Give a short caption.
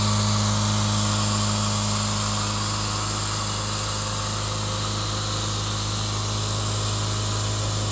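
Twin-lobe Roots blower of a cement bulker unloading system running steadily: a deep, even hum with a loud hiss of rushing air as it blows cement powder through the hose into the silo.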